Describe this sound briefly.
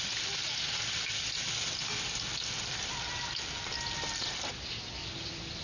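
Battered banana slices frying in a pan of hot oil, a steady sizzle full of small crackles.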